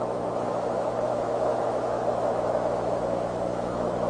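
Steady rushing background noise with a constant low electrical hum from the nest camera's microphone; no calls or distinct sounds stand out.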